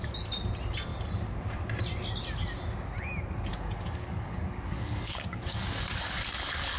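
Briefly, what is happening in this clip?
Ice water and chanterelle mushrooms poured out of an enamel basin into a plastic colander.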